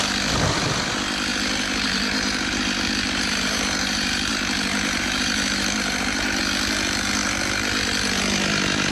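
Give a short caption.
Gas chainsaw engine running steadily.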